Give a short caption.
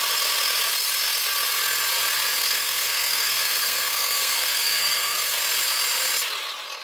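Angle grinder cutting through old steel sway bar links. It runs in several long bursts, tapering off in the pauses between them as the disc spins down.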